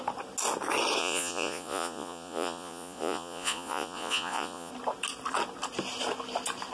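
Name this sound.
pickle chewing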